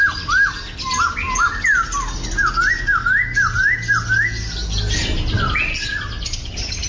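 A caged bird calling in short, sharp rising-and-falling notes, given in quick runs of several notes with brief pauses, over a steady high chirping of many other small birds.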